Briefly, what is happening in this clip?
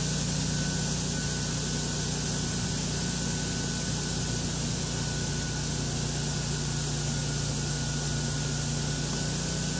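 Buffalo Turbine Cyclone truck-mounted debris blower running.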